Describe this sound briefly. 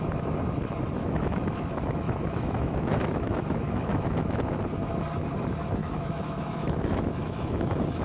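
Tour boat's engine running with a steady hum, heard from the open deck over a rushing of wind and water.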